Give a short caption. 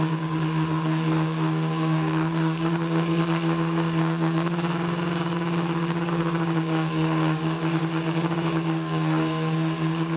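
ArduCopter quadcopter's brushless electric motors and propellers running steadily in flight, picked up by a camera taped to the frame. A loud steady buzzing hum whose pitch wavers slightly as the motors adjust, with a thin high whine over it.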